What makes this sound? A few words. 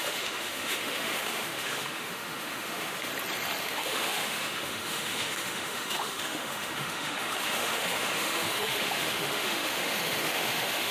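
car road noise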